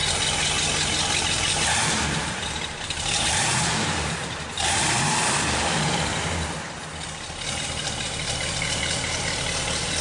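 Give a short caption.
1968 Oldsmobile 442's rebuilt 400 V8 running.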